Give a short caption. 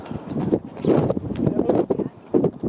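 People talking near the microphone in a foreign language, with short irregular knocks mixed in.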